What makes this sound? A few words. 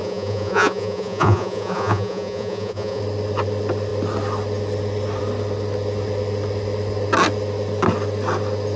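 embroidery needle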